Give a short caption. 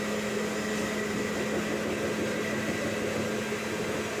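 Steady running noise inside the passenger cabin of a PESA ATR220 diesel multiple unit under way: a constant hum with a steady low drone.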